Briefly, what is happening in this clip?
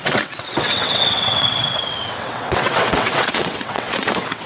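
Fireworks going off close by: a string of sharp bangs and cracks as shells are fired, with hissing and crackle between them.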